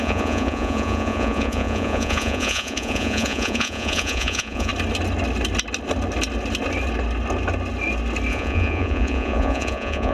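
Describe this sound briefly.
Mitsubishi Lancer Evolution rally car at stage speed, heard from inside the cabin. Its turbocharged four-cylinder engine revs up repeatedly through the gears over a dense, constant clatter of knocks and rattles from the road surface and the car.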